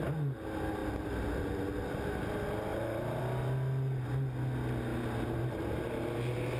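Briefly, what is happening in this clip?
Alfa Romeo T33 race car engine at racing speed, heard close up from a camera mounted on the car, its pitch climbing and dropping repeatedly as it is driven through the corners.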